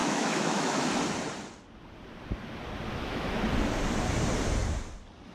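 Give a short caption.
Rushing water of a rocky stream pouring over boulders, a steady hiss.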